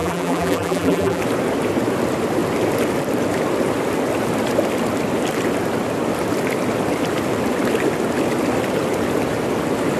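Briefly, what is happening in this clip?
Fast river flowing over rocks: a steady, even rush of water with small splashes scattered through it.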